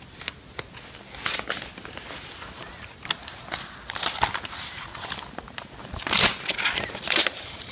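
Paper pages of a spiral-bound notebook rustling and crinkling as a small child handles them, with scattered soft clicks and two sharper knocks, about six and seven seconds in.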